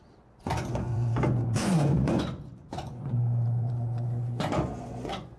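Triumph 5260 guillotine paper cutter running through a cut on a stack of postcards: two spells of steady motor hum, each ending in a louder rush, about two seconds and five seconds in.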